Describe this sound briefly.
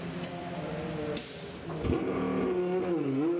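Oreca LMP1 prototype's engine running in the pit box.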